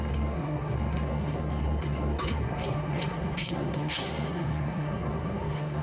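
Irregular short metallic clicks, a few per second, from a wrench working the bolt of a rear disc-brake caliper loose, stopping a little past halfway, over a steady low hum.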